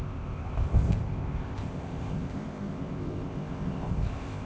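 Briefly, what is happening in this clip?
Steady low road and engine rumble heard from inside a moving car's cabin.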